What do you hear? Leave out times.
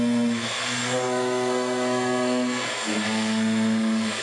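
Wooden pipe organ pipes blown by air from a shop vac hose, sounding a slow tune of held notes one or two at a time. The shop vac's motor gives a steady rushing hiss underneath.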